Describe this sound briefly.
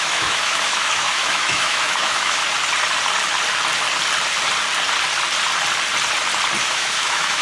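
Pieces of meat frying in oil in a frying pan: a steady sizzle with light crackling.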